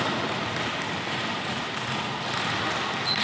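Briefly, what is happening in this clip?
Many volleyballs hit and bounced at once on a wooden gym floor, a steady patter of overlapping ball impacts, with a couple of short high squeaks.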